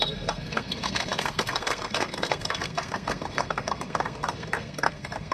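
A string of firecrackers going off, a rapid irregular run of sharp cracks, several a second.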